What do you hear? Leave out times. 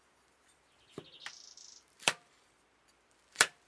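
Metal serving spoon clinking and scraping against enamel plates as rice and meat are dished out.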